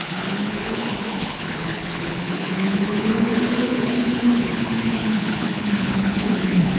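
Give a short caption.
Fountain water splashing and pouring steadily into its basin.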